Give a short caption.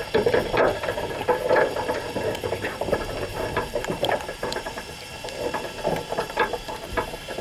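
Underwater ambience heard through a camera's waterproof housing: a continuous faint crackle of irregular small clicks and taps, with a few sharper ticks scattered through.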